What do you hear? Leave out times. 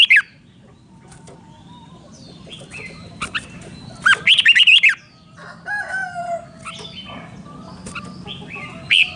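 Red-whiskered bulbul singing.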